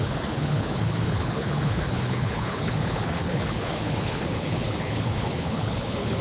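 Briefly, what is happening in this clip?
Steady rushing of water pouring over a river weir and waterfall, a constant deep roar.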